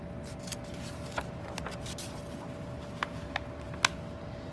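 Pages of a picture book being turned by hand: soft paper rustles and a handful of small clicks, the sharpest about four seconds in, over a faint steady hum.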